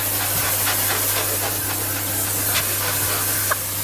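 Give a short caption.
K9000 self-serve dog wash machine running, a steady motor hum under an even hiss from its nozzle as a dog is washed or dried in the tub.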